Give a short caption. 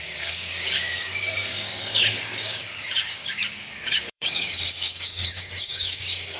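Small songbirds singing.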